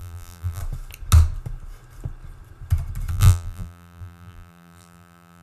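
Typing on a computer keyboard: quick key clicks with two heavier strokes, about a second in and again near three and a half seconds. The typing stops about four seconds in, leaving a low steady hum.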